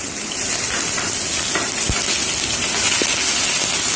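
Chopped onion sizzling in hot oil in a frying pan as it is stirred with a spatula, a steady high hiss with a few light knocks of the spatula against the pan.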